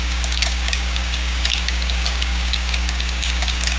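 Typing on a computer keyboard: faint, quick, irregular key clicks, over a steady low hum.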